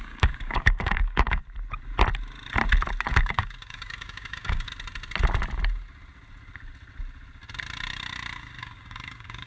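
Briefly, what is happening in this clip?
Quad bike (ATV) running over rough ground, with frequent knocks and clatter.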